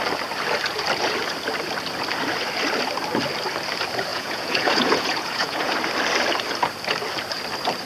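Seawater splashing and lapping against the hull of a small boat moving across calm sea, over a steady rushing hiss.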